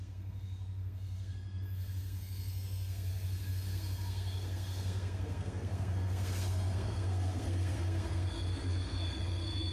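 Loaded coal train passing close by over a low, steady drone, its steel wheels squealing on the rails in thin high tones. The sound builds to its loudest a little past the middle and eases near the end.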